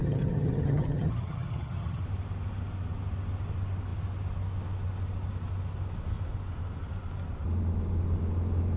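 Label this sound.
van engine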